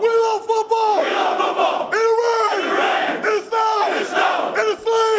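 A team of football players shouting a chant together in a locker room, loud group yelling in short repeated phrases with brief gaps between them.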